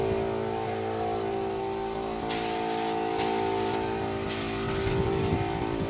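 Gravity-feed spray gun hissing in three short bursts of about half a second each as varnish is sprayed, over the steady hum of the air compressor running.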